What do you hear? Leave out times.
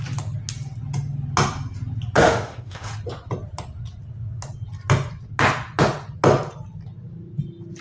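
Meat cleaver chopping raw chicken on a wooden cutting board: a long series of sharp, irregular chops, some in quick runs of two or three.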